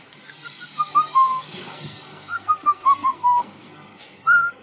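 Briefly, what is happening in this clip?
A series of short, clear whistled notes in about five quick phrases, each phrase stepping down in pitch.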